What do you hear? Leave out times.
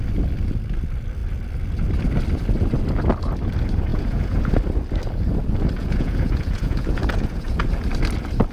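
Wind rushing over an action camera's microphone as a Scott Voltage 720 mountain bike descends a dirt trail, with the tyres rolling over dirt and rocks and the bike rattling in frequent short knocks.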